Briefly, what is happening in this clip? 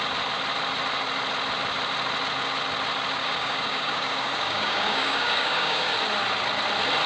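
2015 Toyota Highlander engine idling with the hood open, a steady running sound with a constant hum.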